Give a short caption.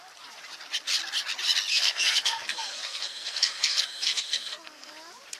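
A flock of gulls and mute swans calling over the water.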